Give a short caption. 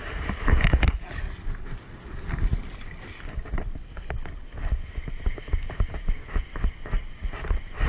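Shallow seawater sloshing and splashing irregularly around a wading angler's legs.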